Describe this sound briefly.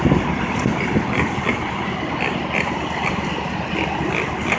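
Steady city street noise with a low vehicle engine rumble, and faint short high chirps scattered throughout.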